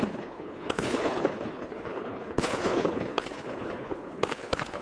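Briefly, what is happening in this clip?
Zaplon F2 fan-shaped firework battery (33-shot, about 500 g cake) firing.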